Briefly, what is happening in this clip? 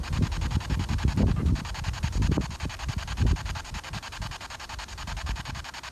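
Handheld spirit box sweeping rapidly through radio stations, giving a fast, evenly pulsing hiss of static.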